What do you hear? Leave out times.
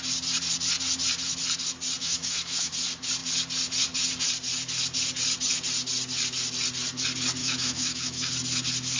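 A strip of Scotch-Brite abrasive pulled rapidly back and forth around a Ford 460 crankshaft's rod journal, shoeshine-style.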